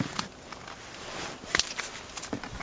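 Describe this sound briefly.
Scattered rustles, scrapes and light knocks of a person kneeling on snow handling fish and fishing tackle.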